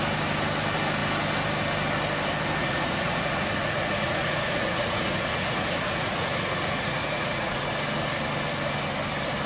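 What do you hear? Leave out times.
Mudd Ox amphibious tracked ATV running at a steady, unchanging engine note while its Adair tracks churn through flood water and mud.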